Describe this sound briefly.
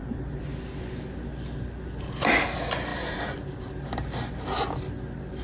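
Kitchen knife cutting through a thick aloe vera leaf on a wooden cutting board.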